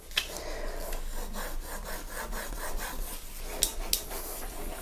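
Rub-on transfer being burnished onto a wooden cutting board: repeated scratchy rubbing strokes over the plastic transfer sheet, with a few sharp ticks.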